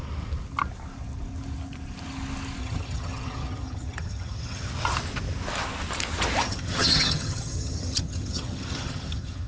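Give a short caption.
Fishing-boat handling sounds: a spinning reel being cranked and the rod and line worked over a low steady hum.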